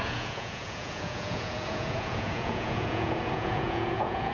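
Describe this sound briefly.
Meitetsu electric train pulling away.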